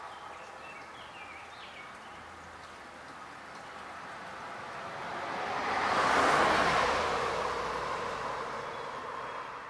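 A vehicle passing along the road, its noise swelling to a peak about six to seven seconds in and then fading away, over an outdoor background with a few bird chirps near the start.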